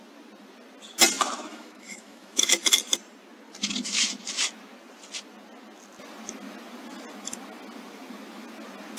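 Airmaks Krait L .22 air rifle firing: a sharp crack about a second in, then a quick run of clicks a second or so later and a few softer knocks. Another sharp crack comes near the end.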